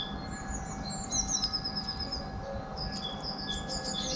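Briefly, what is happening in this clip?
Small songbirds singing in the background, short high trilled phrases repeating over and over and coming more often later on, with a faint steady hum underneath.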